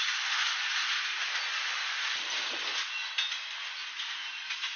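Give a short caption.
Intermodal freight train of highway trailers on flatcars rolling past close by: a steady rushing noise of steel wheels on rail with scattered clicks and clanks.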